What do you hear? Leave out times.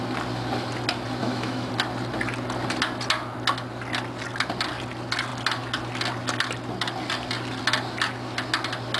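A brew pot of wort on the stove, with a steady low hum and a constant hiss.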